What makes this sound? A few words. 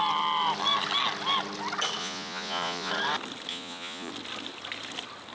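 goose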